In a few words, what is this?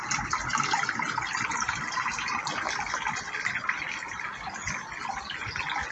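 water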